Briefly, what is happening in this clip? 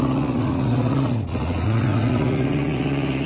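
Chevrolet pickup's engine revving hard in a burnout, the rear tyre spinning.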